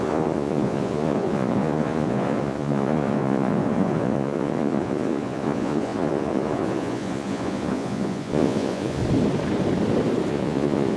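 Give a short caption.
Wind blowing across the microphone over surf breaking on a pebble shore.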